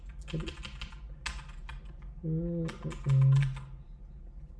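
Typing on a computer keyboard: quick runs of key clicks through the first two seconds and again around three seconds. A man's voice sounds briefly, without clear words, around the middle.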